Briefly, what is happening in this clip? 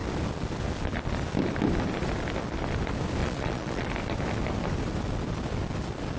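Aerial fireworks bursting.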